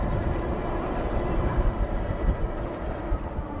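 Steady rumbling wind and road noise from a fat-tyre e-bike climbing a hill at about 12 mph: air rushing over the camera microphone and wide tyres rolling on asphalt.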